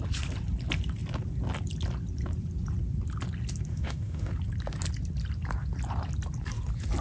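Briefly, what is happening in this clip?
A dead chicken being dunked and handled in shallow river water: irregular small wet splashes and crackles, over a low steady rumble.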